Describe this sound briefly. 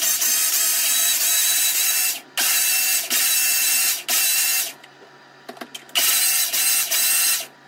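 Countertop blender run in five pulses, blending a liquid drink mix.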